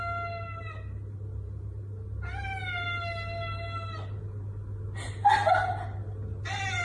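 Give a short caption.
Tabby cat meowing: two long drawn-out meows, each sliding slightly down in pitch.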